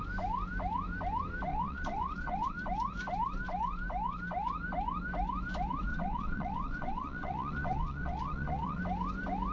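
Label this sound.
siren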